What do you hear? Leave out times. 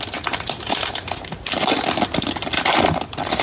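Wrapper of a Topps Chrome baseball card pack being torn open and crinkled by hand.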